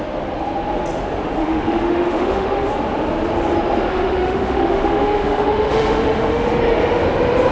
Oxford Street, London, Royaume-Uni - Tube Oxford Circus
Waiting fo the tube in Oxford Circus Station, Zoom H6
London, UK, 16 March 2016